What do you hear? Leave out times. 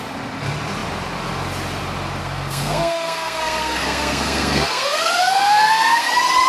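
Fire apparatus engines running with a few clicks.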